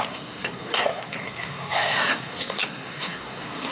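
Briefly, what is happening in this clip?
Knife and fork clicking and scraping against a plate while cutting through the crisp skin of a fried pork leg, with several sharp clinks. Short animal calls repeat in the background.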